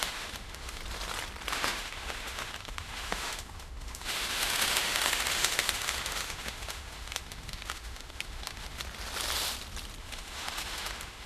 dry leaves of an aspen on high soft grass
Markovci, Slovenia, 30 September 2012, ~17:00